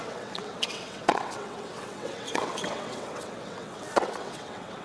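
Tennis rally: a ball struck by racquets with sharp pops every second or so, about four hits, the ball going back and forth over the net, with a quiet arena crowd behind.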